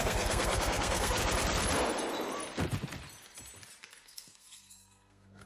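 Long burst of rapid automatic gunfire lasting about two seconds, followed by one more sharp bang a little later, then the sound dies away.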